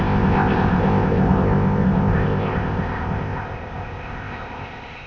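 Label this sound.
jet engine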